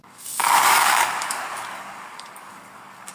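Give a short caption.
Small beads and plastic marbles rattling and clattering across a laminate floor, played backwards.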